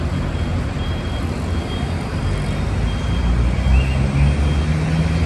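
Low rumble of road traffic with a heavy vehicle's engine hum, which settles into a steady note near the end.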